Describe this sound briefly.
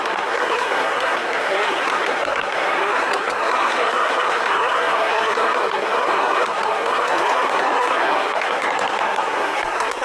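Open passenger cars of a miniature railway rolling along the track: a steady rumble from the wheels on the rails, broken by frequent sharp, irregular clicks and clacks.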